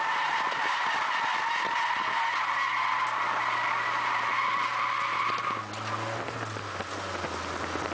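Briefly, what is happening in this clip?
Nissan 240SX engine running hard and revving up and down, with the tyres squealing as the car slides through corners, heard from inside the cabin. The engine note drops briefly several times, as the revs fall between pulls.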